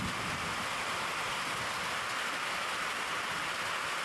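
Steady rain falling at night during a thunderstorm, an even hiss with no let-up.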